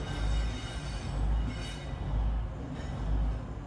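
A string of Freightliner Class 66 diesel locomotives rolling slowly by, their wheels squealing high on the rails over a low rumble. The squeal fades out about halfway through.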